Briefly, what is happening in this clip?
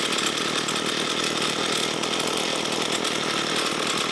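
Ryobi ES30 string trimmer's small two-stroke engine running steadily on the bench during idle-mixture adjustment of its freshly cleaned carburetor.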